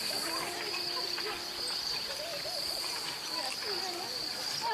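A herd of goats bleating on a rocky slope, with the loudest bleats near the end, over a steady high-pitched insect drone.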